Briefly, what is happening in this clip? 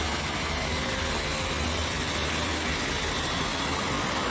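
Engine hum and road noise of a moving vehicle in traffic, steady throughout.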